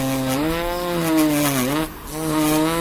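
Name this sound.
engraver pen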